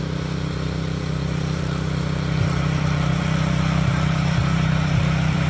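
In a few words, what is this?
concrete saw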